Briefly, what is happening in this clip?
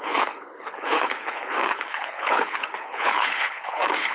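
Close-miked chewing of a mouthful of shaved ice coated with matcha and milk powder.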